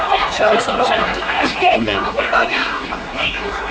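Overlapping chatter of several spectators' voices talking at once, with a faint steady low hum underneath.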